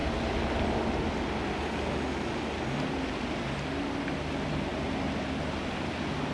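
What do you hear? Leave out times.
Red semi-truck (tractor-trailer) passing on a road.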